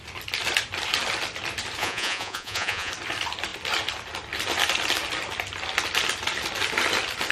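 Thin clear plastic cookie wrapper crinkling and crackling as it is handled and picked open, with a sharper crackle near the end.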